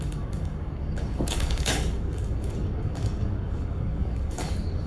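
Plastic packaging crinkling and clicking as it is handled, in short irregular bursts, with a sharp snap about two seconds in.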